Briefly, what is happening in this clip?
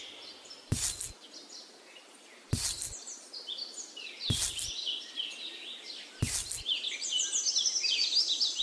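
Birds chirping and singing in repeated bursts of quick, high notes.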